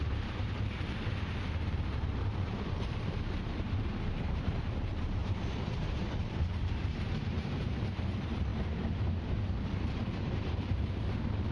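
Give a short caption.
Loaded crude-oil tank cars of a freight train rolling past close by: a steady rumble and clatter of steel wheels on the rails.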